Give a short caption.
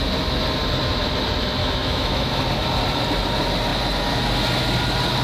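Wheat threshing machine running steadily at work, a loud continuous mechanical din.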